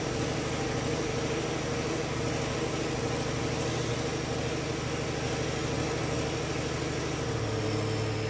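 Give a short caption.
Allis-Chalmers 180 pulling tractor's engine running steadily through its straight vertical exhaust stack.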